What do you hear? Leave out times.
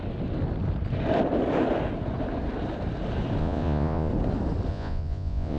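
Wind buffeting the microphone of a body-mounted action camera during a fast descent of a groomed ski run, with the scrape of the rider's edges over packed snow.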